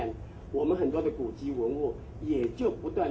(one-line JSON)
{"title": "Lo-Sheng Sanatorium, Department of Health, Executive Yuan, Taiwan - Press conference", "date": "2007-03-28 15:00:00", "description": "Taiwan's renowned director and choreographer for the Lo-Sheng Sanatorium incident to the government protests, Sony ECM-MS907, Sony Hi-MD MZ-RH1", "latitude": "25.02", "longitude": "121.41", "altitude": "43", "timezone": "Asia/Taipei"}